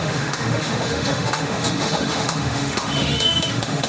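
Steady roar of a high-flame gas wok burner, with a metal ladle scraping and tapping against the steel wok every half second or so.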